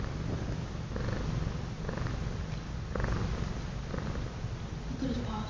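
Domestic cat purring steadily, close up, a continuous low rumble that swells about once a second.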